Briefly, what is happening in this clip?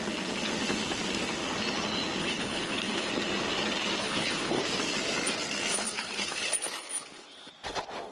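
Mountain bike rolling along a trail.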